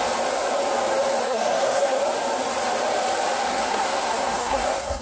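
Handheld shower head spraying water onto a padded chair in a shower stall, a loud, steady rush of water that fades out about five seconds in.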